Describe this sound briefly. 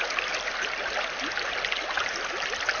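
Aquarium water bubbling and trickling steadily, with a dense patter of tiny pops from rising air bubbles.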